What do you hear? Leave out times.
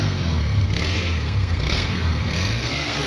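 Honda CB 150F single-cylinder air-cooled engine running, revved up and down several times.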